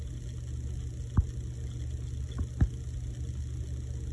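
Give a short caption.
Low steady hum of room tone with a few scattered soft knocks.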